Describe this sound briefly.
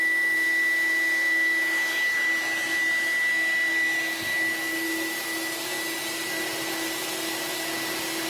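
A few handling knocks.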